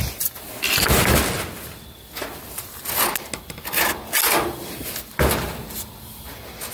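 Wooden chicken-coop door with a wire-mesh panel being worked shut and fastened by hand: wood rubbing and knocking, with a heavy thud about half a second in and a sharp knock about five seconds in.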